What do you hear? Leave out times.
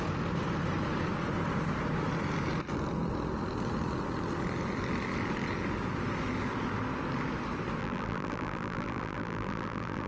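Boeing 777-300ER's GE90 turbofan engines during landing and rollout: a steady, dense jet noise, heard from a distance.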